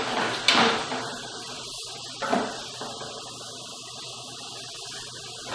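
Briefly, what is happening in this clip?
Sewer inspection camera's push cable being fed down a drain line in three bursts of rapid knocking and rattling.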